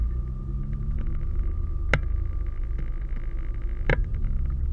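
Turbocharged Audi A4 3.0 V6 engine running at low speed, heard as a low rumble inside the cabin, its note falling over the first second or two. Two sharp knocks about two seconds apart.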